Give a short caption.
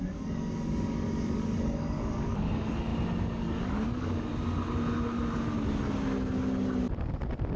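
Mercury Verado 400R outboard, a supercharged inline-six, accelerating hard.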